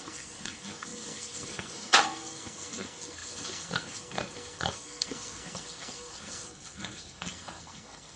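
F1 Large White × Landrace piglets grunting and eating at a feed trough, with scattered clicks and knocks and one sharp knock about two seconds in.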